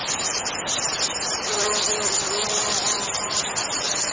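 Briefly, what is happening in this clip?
Chorus of stridulating insects: a steady, dense, high-pitched chirring made of very fast pulses.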